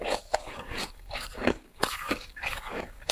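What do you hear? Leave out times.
Refrozen white ice being bitten and chewed up close.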